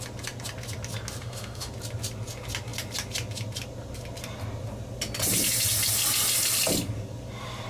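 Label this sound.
tap water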